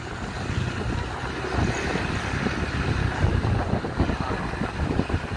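Motorcycle engine running while riding, with wind noise on the microphone.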